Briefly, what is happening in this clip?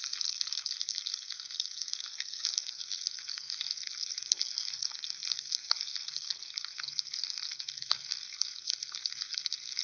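Pieces of traíra fish deep-frying in hot oil in a pan over a wood fire: steady sizzling with many crackling pops. The oil is still crackling, a sign the fish is not yet done.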